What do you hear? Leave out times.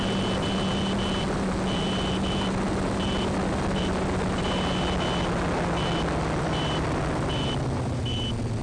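FPV quadcopter's motors and propellers running with wind rushing past, the motor hum rising and falling slowly in pitch as the throttle changes.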